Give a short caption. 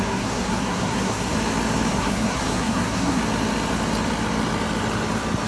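Residential air-conditioning condensing unit running in cooling mode: a steady hum from the compressor and condenser fan.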